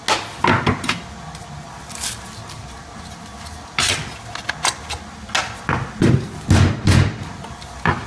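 Wooden boards and a metal corner bracket knocking on a workbench as cedar panels are handled and fitted together: about a dozen sharp knocks, a couple near the start and most in the last six seconds.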